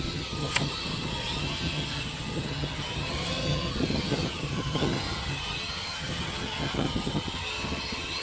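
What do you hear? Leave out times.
Radio-controlled aerobatic model airplane's motor and propeller running continuously, the pitch swinging up and down again and again as the throttle is worked through low hovering and nose-up 3D manoeuvres.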